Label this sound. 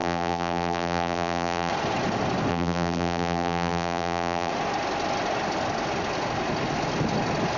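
diesel locomotive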